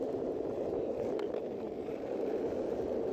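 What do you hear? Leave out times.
Longboard wheels rolling on an asphalt path, a steady rumble.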